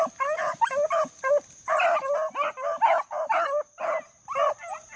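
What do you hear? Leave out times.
A pack of hounds barking and bawling on a running trail, several dogs at once, with quick short calls overlapping one another.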